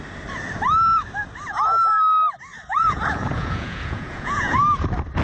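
Two women riding a slingshot ride, shrieking and laughing in long high-pitched squeals in the first half, then shorter yelps near the end, over a steady rush of wind noise.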